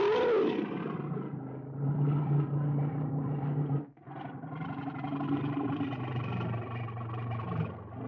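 Brown bear vocalising: a loud call opens it, rising then falling in pitch, followed by a long, low growl. The growl breaks off briefly about three and a half seconds in, carries on, and stops shortly before the end.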